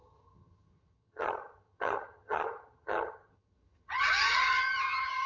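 A dog barks four times, evenly spaced about half a second apart, then gives one long howl.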